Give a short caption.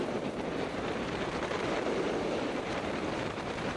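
Wind rushing over a helmet camera's microphone during a fast snowboard descent, mixed with the board sliding over snow.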